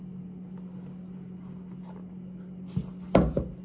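A faint steady low hum, then about three seconds in a couple of dull, heavy thumps as the risen dough drops out of the upturned bowl into the metal baking tray.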